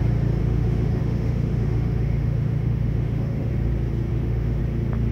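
Lawnmower engine running steadily, a low even hum.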